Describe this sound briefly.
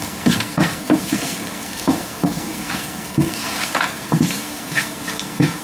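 Wooden spatula knocking and scraping against a nonstick frying pan as cooked rice is stirred and broken up in it.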